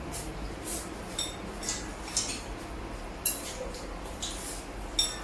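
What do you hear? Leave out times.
Eating at the table.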